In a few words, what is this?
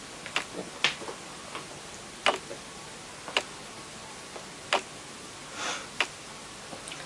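loom hook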